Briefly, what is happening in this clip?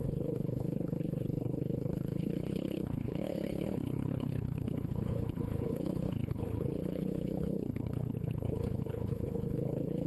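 A Zongshen 125cc pit bike's single-cylinder four-stroke engine revving up and down as the throttle is worked while riding, with a few short stretches held steadier. Heard close up from a helmet-mounted camera.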